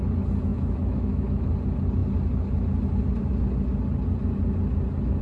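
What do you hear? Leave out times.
Scania OmniCity double-decker bus heard from inside the upper deck: a steady diesel engine hum with road noise as the bus drives along.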